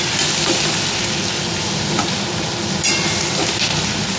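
Chopped onion stalks sizzling in hot oil in a metal wok. A metal spatula scrapes and knocks against the pan as they are stirred and scooped out, with the loudest knock about three seconds in.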